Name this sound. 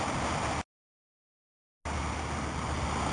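surf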